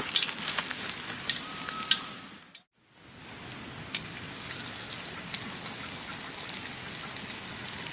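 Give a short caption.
Hot cooking oil frying in a steel wok.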